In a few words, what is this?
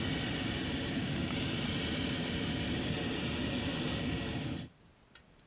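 balloon burner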